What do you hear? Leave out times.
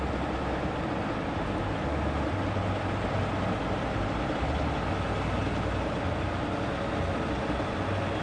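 Diesel semi-truck tractor engine running steadily at low speed, a continuous low rumble.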